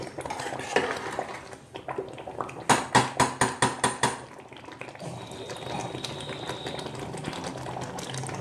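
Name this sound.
spoon in pot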